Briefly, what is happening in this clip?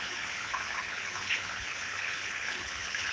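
Chicken pieces deep-frying in hot oil in a pan.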